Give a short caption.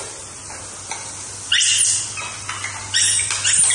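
Baby monkeys squeaking: about ten short, high calls that sweep upward in pitch, coming in clusters.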